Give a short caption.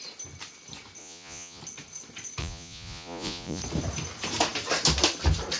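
German shepherd whining and whimpering in short, broken calls, excited while the kitten is played with. Soft knocks and scuffles come from the kitten jumping on the sofa.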